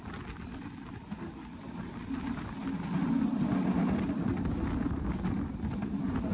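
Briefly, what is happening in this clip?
Passenger train running at speed, heard through an open coach window: a steady low rumble of wheels on rail mixed with wind rush.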